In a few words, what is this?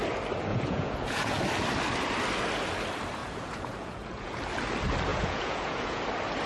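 ocean waves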